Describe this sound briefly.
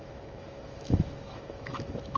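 Miniature schnauzer licking and smacking yogurt off a spoon.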